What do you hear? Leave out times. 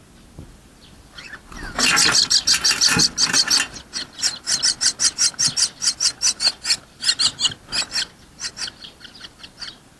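Myna nestlings begging.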